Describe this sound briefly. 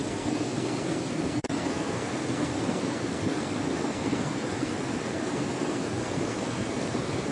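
Mountain stream rushing over rocks and small cascades: a loud, steady rush of water.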